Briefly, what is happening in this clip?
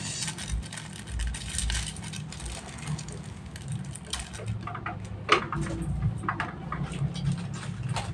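Small plastic seasoning sachets crinkling and rustling as they are handled, torn and shaken out, in many short scattered clicks over a steady low hum.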